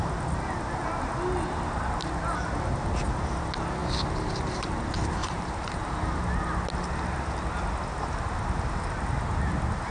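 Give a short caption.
Wind buffeting an action camera's microphone as it is moved about.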